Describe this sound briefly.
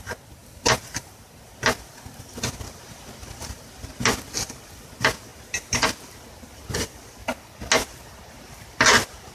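Small kitchen knife chopping a green chili pepper on a plastic cutting board.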